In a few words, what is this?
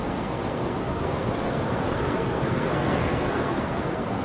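ocean waves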